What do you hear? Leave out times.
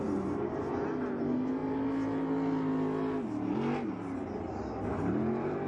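Pro Lite short-course off-road race truck engines revving hard.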